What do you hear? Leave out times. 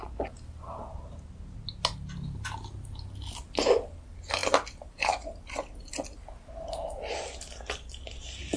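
Close-miked eating of instant noodles: several long, loud noodle slurps, with wet chewing and mouth smacks between them.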